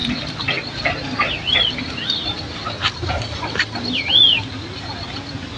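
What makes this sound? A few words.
bird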